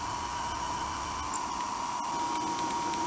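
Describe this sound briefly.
Milling machine spindle running with an end mill cutting a metal connecting-rod blank held on a fixture plate.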